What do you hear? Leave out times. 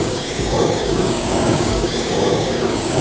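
Handheld gas torch flame burning against a bent hollow aluminum rectangle tube: a steady rushing hiss that wavers slowly in tone.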